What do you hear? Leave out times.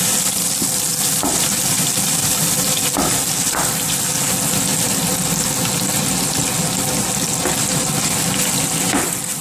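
Ground beef, still partly frozen, sizzling steadily in hot butter in a frying pan. A wooden spatula stirs and breaks up the meat, knocking sharply against the pan a few times.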